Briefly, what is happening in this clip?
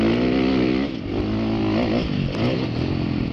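Dirt bike engine heard on board while riding a motocross track, revving up hard and dropping off again and again as the throttle opens and shuts.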